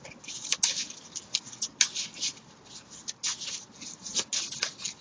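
Yu-Gi-Oh! trading cards being flipped through by hand while a deck is searched for a card: faint, quick, scratchy swishes of card sliding on card, with a couple of soft clicks.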